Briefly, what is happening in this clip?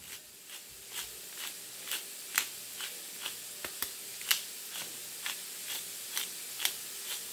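Hand-twisted wooden pepper mill grinding black pepper.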